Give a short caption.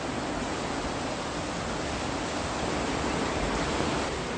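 Water surging and churning in a canal lock chamber as the sluices let water through to equalise the level: a steady, unbroken rushing noise.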